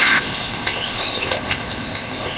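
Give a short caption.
Stainless-steel bowls, plates and a wire skimmer clinking and knocking against each other, in scattered sharp clatters with a few longer scraping stretches.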